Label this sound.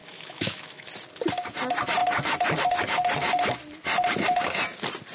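hand saw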